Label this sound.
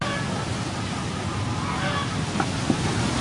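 ambience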